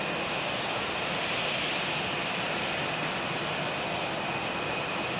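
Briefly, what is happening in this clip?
Boeing 737 turbine noise on the ramp: a steady rushing hiss with a thin high whine held at one pitch, no rise or fall.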